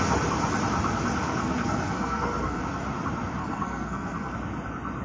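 Freight train of covered steel-coil wagons rumbling away into the distance, its wheel-on-rail noise fading steadily.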